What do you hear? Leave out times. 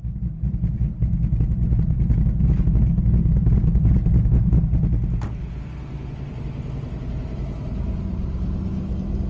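Several sports and classic car engines running and revving as the cars pull away one after another.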